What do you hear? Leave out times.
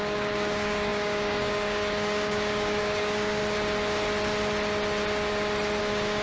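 RCTimer 5010 630KV brushless outrunner motor on a 4S LiPo, spinning the propeller of an FPV delta wing in flight at steady throttle.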